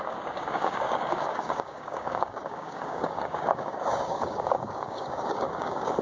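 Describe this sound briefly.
Steady crackling, hissing noise of tyres rolling over a dirt fire road.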